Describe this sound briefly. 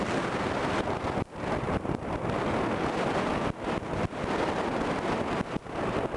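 Heavy wind rushing over the microphone of a camera mounted on a Suzuki Skywave 250 Type M scooter while riding, mixed with the scooter running along the road. The rush cuts out for an instant a few times.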